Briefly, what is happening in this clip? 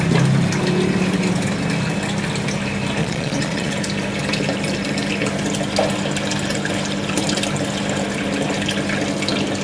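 Aquarium filter water running and splashing steadily into the tank, with a steady low hum from the pump.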